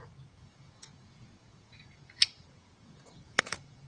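Small metal watch cases clicking as they are handled and set down on a stone floor: one sharp click about halfway through and a quick double click near the end, over a faint low hum.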